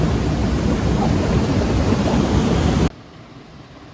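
Loud, steady roar of a large waterfall close by, Seven Sisters Falls. About two and a half seconds in it cuts off suddenly to a much quieter, steady hiss.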